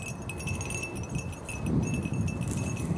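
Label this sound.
dog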